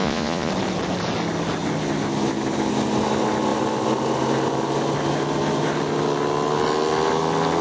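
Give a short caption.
Motorcycle engine heard from on board under heavy wind rush.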